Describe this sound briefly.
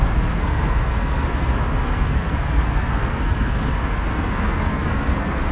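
Steady city traffic noise, heaviest in the low rumble.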